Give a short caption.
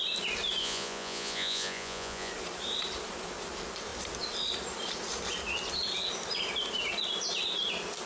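Honeybees humming steadily from an opened top bar hive, with a few soft knocks and scrapes as a wooden divider board is pushed down between the top bars.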